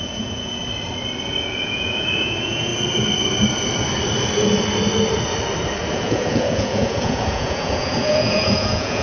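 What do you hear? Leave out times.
Stadler FLIRT electric multiple unit pulling out along the platform: a steady running rumble, with high whining tones that glide up and down and a lower whine that climbs in pitch as the train gathers speed.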